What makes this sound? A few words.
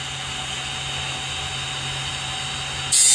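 disc sander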